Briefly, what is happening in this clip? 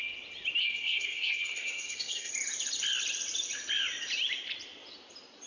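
Birds chirping and singing: many short overlapping calls, trills and rising and falling whistles.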